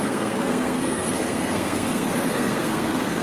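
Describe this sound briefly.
Military transport helicopter hovering close overhead with an underslung load on a long sling line: steady, loud rotor and turbine noise.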